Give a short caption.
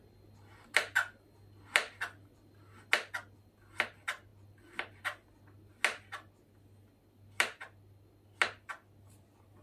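Kitchen knife slicing a porcini mushroom stem on a plastic cutting board.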